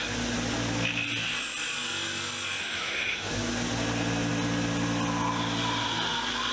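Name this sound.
bench grinder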